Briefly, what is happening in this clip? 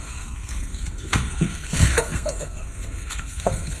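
A baby monkey and a piglet tussling on artificial turf: scuffling and a few soft knocks.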